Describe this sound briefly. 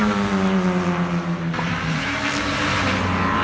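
Car engines revving and accelerating hard.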